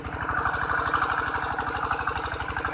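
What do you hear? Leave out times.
Single-cylinder diesel engine of a two-wheel hand tractor running steadily under load as its cage wheels plough a flooded rice paddy.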